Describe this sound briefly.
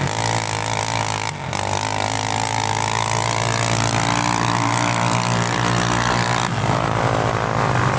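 Quad ATV engines running and revving as they climb a sand dune, the pitch sweeping up and down repeatedly.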